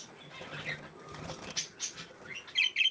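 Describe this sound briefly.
Pet budgerigars fluttering their wings in a cage as they hop on and off a hand, with short chirps now and then.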